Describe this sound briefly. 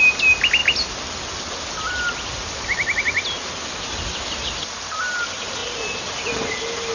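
Rainforest birds chirping and calling over a steady hiss.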